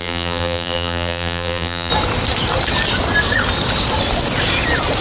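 Background nature ambience: small birds chirping faintly over a steady rushing noise.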